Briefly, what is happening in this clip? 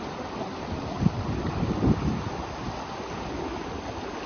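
Shallow river rushing steadily over a rocky bed, with a couple of brief low thumps.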